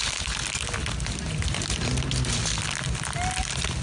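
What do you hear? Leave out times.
Plastic snack bag crinkling and rustling in a long-tailed macaque's hands as it pulls the bag to its mouth for the peas inside.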